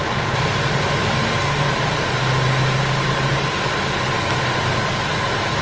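Steady low mechanical hum over background noise, a little louder for about a second near the middle.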